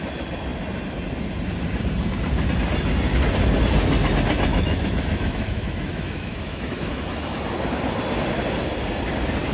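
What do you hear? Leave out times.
Freight train cars rolling past, steel wheels clicking over the rail joints under a continuous rumble that swells and fades.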